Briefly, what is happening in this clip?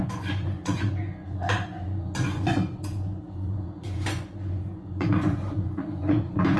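Dishes, pots and utensils clattering in irregular knocks and clinks, with two busier bursts, over a steady low hum.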